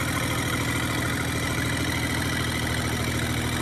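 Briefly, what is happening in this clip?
Genelite GK15 diesel generator set, driven by a Kubota D1703 three-cylinder industrial diesel, running at a steady, even speed with a constant low hum and a hiss of mechanical noise above it.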